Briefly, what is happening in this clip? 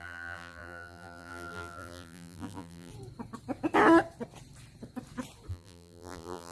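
Rooster crowing.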